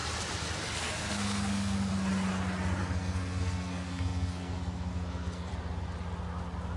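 Road traffic on a highway: the rush of a passing vehicle that fades after about three seconds, with a steady engine hum setting in about a second in.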